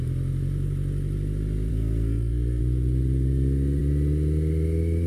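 Motorcycle engine pulling under steady acceleration, its pitch climbing slowly and evenly as the revs rise.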